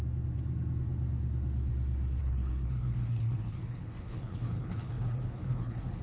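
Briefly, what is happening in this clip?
Dodge Charger's HEMI V8 on headers and straight pipes, heard from inside the cabin: a deep, steady exhaust rumble at low speed.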